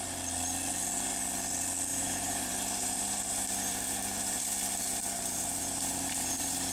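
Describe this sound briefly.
Caterpillar D6R XL bulldozer's diesel engine running steadily under load.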